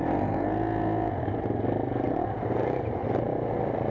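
Off-road dirt bike engines running at low revs, with a brief rise and fall in engine pitch around a second in.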